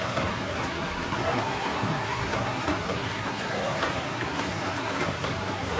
Soundscapes > Nature
Ambient recording of rain and thunder out of an open window in the town. At the beginning you can hear church bells. Due the recording you can hear birds. Zoom F3 Rode NTG 5